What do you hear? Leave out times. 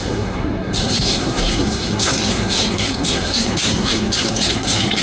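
Beef broth pouring from a carton into an electric pressure cooker's metal pot onto sliced vegetables.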